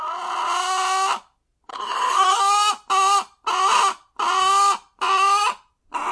Chicken Wanting 2
A hen demands something
chicken, egg, farm, hen, nest, want